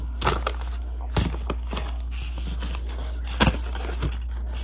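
Folded white paper crafts rustling and crinkling as they are handled, with a few sharp taps and knocks on a wooden tabletop, the sharpest about three and a half seconds in, over a steady low hum.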